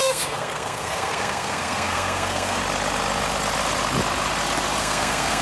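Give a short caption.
International S1800 tow truck's engine running.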